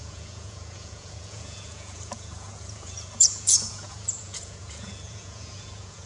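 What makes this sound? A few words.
animal squeak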